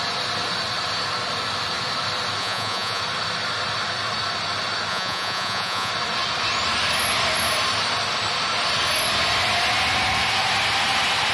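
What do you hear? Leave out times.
Steady rushing of a vacuum dust extractor hooked to the drill rig.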